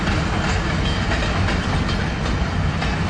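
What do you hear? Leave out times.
Empty covered freight wagons rolling past on the rails, their wheels clacking over the rail joints over a steady rumble.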